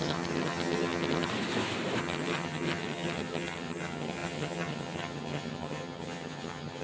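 Steel coal hopper cars of a freight train rolling past, wheels rumbling and clattering over the rail joints in a regular clickety-clack, easing off slightly toward the end.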